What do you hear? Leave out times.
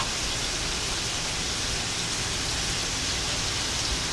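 Diced potatoes and onion frying in hot oil in a pan on an induction cooktop at its max-sear setting, a steady sizzle with a few faint clicks.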